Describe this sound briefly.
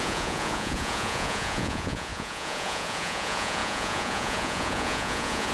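Strong wind buffeting the microphone over the steady rush of breaking waves and white water around a sailboat in rough, building seas.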